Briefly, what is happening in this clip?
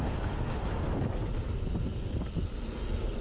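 Mountain bike riding a rough dirt trail: a steady rumble of tyres over dirt and rocks, with small rattles and clicks from the bike and wind buffeting the microphone.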